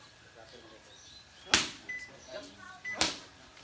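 Boxing gloves smacking into focus mitts during pad work: two sharp punches landing, a second and a half apart.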